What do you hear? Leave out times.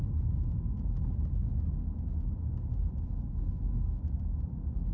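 Steady low rumble of a car's road and engine noise heard from inside the cabin while driving at low speed, with a thin, faint steady tone above it.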